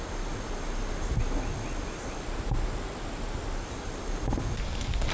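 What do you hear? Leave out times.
A steady, high-pitched insect drone.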